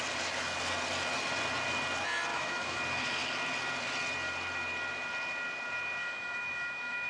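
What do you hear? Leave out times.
A diesel-hauled suburban passenger train passes close by.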